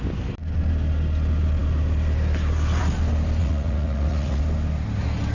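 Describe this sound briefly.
Auto-rickshaw engine running during a ride, a steady low drone with road and wind noise.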